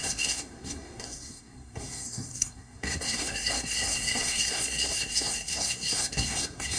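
A utensil stirring a thick, wet black powder slurry of potassium nitrate, sulfur and charcoal, scraping and clicking against the cooking pot. The mixture is being stirred slowly while heated, at the stage where it starts to blob. The stirring goes quieter from about a half to two and a half seconds in, then picks up again.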